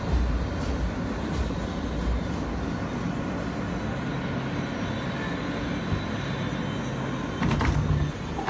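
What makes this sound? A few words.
subway train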